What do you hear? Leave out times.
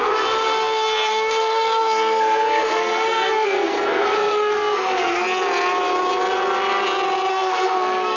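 Several kartcross buggies racing together, their high-revving motorcycle engines rising and falling in pitch through throttle and gear changes.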